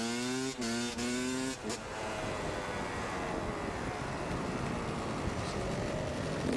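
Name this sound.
motorcycle engine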